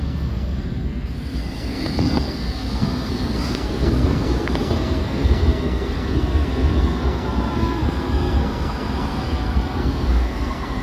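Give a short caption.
London Underground S Stock train (Bombardier Movia) arriving and braking: its traction motors whine down in pitch as it slows over a heavy rumble of wheels on rail.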